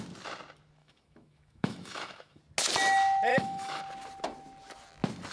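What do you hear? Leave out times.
A string of gunshots at steel targets, irregularly spaced, with the plates ringing after hits.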